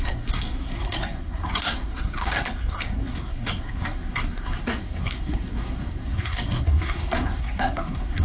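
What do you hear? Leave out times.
A Jindo dog chewing kangaroo jerky, with irregular crunching clicks of its teeth on the treat.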